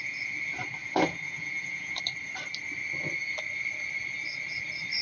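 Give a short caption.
Steady high-pitched insect trilling.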